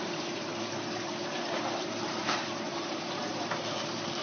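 Tap water running steadily from a flexible-hose faucet and splashing onto a spiny lobster and a cutting board as the lobster is rinsed.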